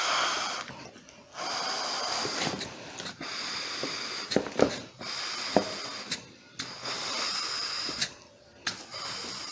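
Breaths blown by mouth into a scuba BCD's oral inflator to fill the bladder through a newly fitted hose: about six airy blows of a little over a second each, with short pauses between them and a few light clicks of the inflator valve.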